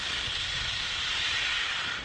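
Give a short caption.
Skis carving turns down a freshly groomed piste, the edges hissing on the snow while wind rushes over the action camera's microphone.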